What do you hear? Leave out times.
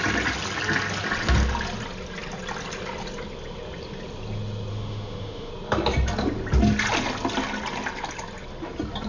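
Toilet flushing.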